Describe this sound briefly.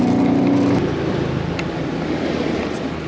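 Boat's outboard motor throttling up to get the aluminum bass boat moving.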